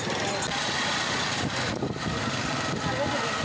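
Busy market street noise: many people talking at once, with vehicle engines running among them.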